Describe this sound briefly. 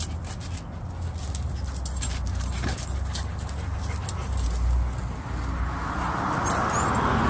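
Dogs (a Shiba Inu and a German Shepherd) whimpering in excitement at a squirrel up a tree, the Shiba jumping against the trunk.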